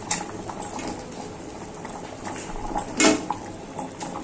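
Potato curry gravy boiling in an aluminium kadai, a steady bubbling, with a few light clicks and a louder splash about three seconds in as pieces of egg omelette are put into it.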